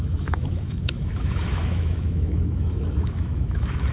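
Small waves lapping onto a pebble beach, their wash swelling about one and a half seconds in and again near the end, with a few faint clicks. Wind rumbles on the microphone throughout.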